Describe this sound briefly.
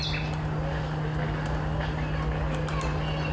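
Small birds chirping and twittering in two spells.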